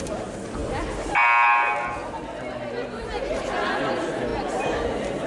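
Basketball scoreboard buzzer sounding once, for under a second, about a second in, over steady crowd chatter.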